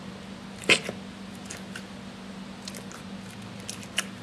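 Slime being pressed back into its plastic container: one sharp click or knock about a second in and a few fainter clicks later, over a steady low hum.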